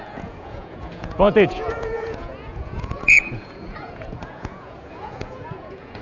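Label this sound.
whistle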